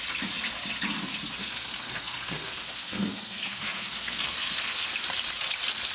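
Tilapia frying in hot oil in a wok: a loud, steady sizzle, with more crackling spatter in the last couple of seconds.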